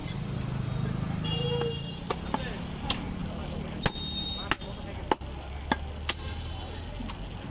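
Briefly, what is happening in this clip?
Butcher's cleaver chopping through a goat (mutton) leg: about a dozen sharp chops at an uneven pace, over background voices and a low hum.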